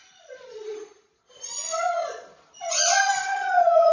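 Great Dane howling: three drawn-out howls. The first slides down in pitch, and the last is the longest and loudest, held steady before trailing downward.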